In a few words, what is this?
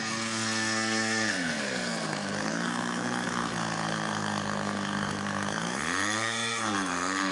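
model aircraft engine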